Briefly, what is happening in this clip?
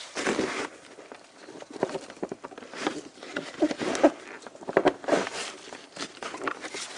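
Scattered clicks, knocks and rustling from a Ford Focus Mk3 radial engine air filter and its plastic housing being handled, as the filter edge is worked into its groove by hand.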